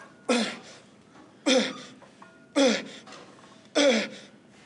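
A man's forceful grunts on close-grip barbell bench press reps: four of them about a second apart, each dropping in pitch, the sound of hard exhales as he drives the bar up.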